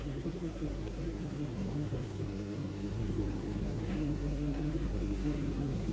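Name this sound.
mains hum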